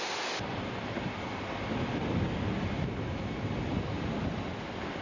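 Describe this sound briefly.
A steady, loud hiss.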